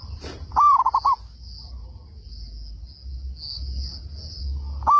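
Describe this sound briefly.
Zebra dove cooing.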